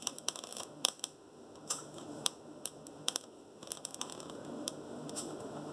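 Close-miked eating of a shrimp by hand, the shell still on: many irregular sharp clicks of mouth smacking and chewing, with shell peeling and tearing.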